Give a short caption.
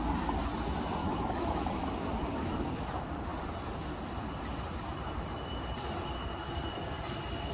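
Wuppertal Schwebebahn suspension railway car running on its overhead steel rail.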